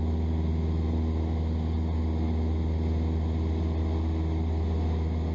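Cessna 172's piston engine and propeller droning steadily in cruise, heard inside the cabin.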